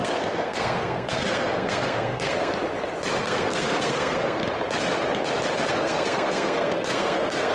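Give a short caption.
Aerial fireworks display: shells bursting in rapid succession, with sharp bangs and crackle.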